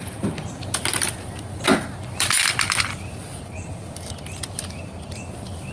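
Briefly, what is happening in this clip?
Cordless drill driving screws into a pressure-treated wooden frame.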